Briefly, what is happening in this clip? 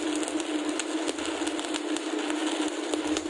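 Stick (SMAW) welding arc crackling steadily as the electrode burns along a pipe flange joint, a continuous dense run of fine crackles without a break.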